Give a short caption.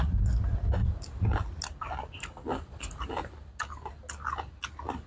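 Close-miked chewing of crisp raw vegetables.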